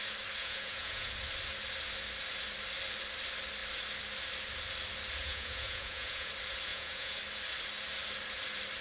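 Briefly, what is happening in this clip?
Homemade RC model helicopter running on the ground with its rotors spinning.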